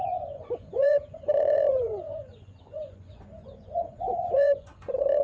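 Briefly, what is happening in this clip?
Spotted dove cooing over and over.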